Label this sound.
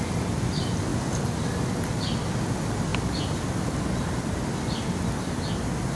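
bird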